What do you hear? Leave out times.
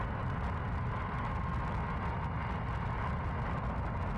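Motorbike engine running steadily under way, recorded raw without wind noise.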